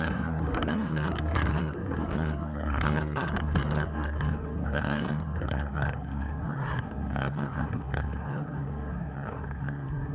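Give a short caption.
Jet ski engine running steadily at cruising speed, a low drone, with frequent short slaps and splashes of water against the hull as it crosses the chop.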